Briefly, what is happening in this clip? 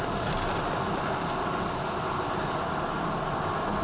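Semi truck's diesel engine running steadily at highway cruise, with tyre and wind noise, heard from inside the cab.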